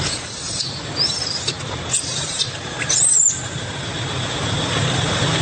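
Baby macaque screaming in distress while trapped in a rock crevice: four shrill, very high-pitched cries of about half a second each, the last wavering in pitch, over a steady low hum; the cries stop about three and a half seconds in.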